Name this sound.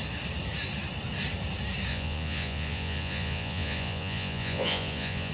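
cricket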